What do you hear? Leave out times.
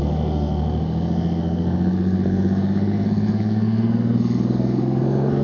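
1980 Silver Eagle bus's supercharged and turbocharged two-stroke Detroit Diesel engine pulling hard under load as it drags the empty boat trailer up the ramp and out of the water, its pitch rising steadily as the bus gains speed.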